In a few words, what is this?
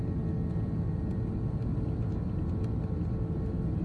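jet engine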